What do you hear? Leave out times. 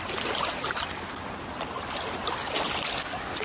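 Shallow river water sloshing and trickling around wading boots, with a few sharp clicks.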